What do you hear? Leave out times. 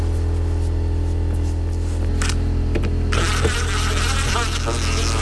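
Portable generator running steadily, heard as a low droning buzz.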